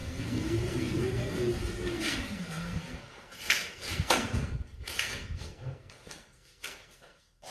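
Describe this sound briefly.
TapePro automatic drywall taper (bazooka) worked along a corner joint.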